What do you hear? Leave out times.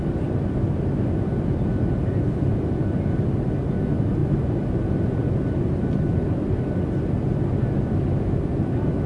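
Airliner cabin noise: a steady, even, low rush of engines and airflow with a faint thin high tone running through it.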